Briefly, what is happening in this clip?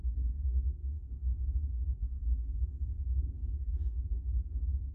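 Container freight train's wagons rolling past on the track: a low, steady rumble.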